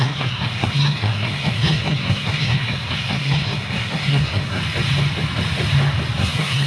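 Two steam locomotives double-heading a passenger train, chuffing as they pass: a fast, even beat of exhaust strokes over a steady rumble and hiss.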